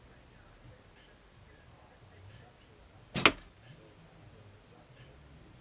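A Win&Win recurve bow shot: one sharp snap as the string is released and the arrow leaves, about three and a half seconds in.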